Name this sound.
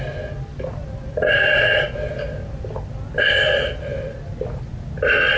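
person drinking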